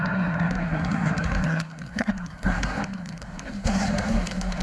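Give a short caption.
Sea-Doo jet ski engine running under throttle, its pitch rising and falling as the craft crosses choppy water.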